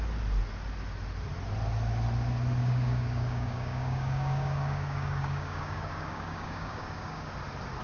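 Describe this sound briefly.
A motor vehicle driving past on the road.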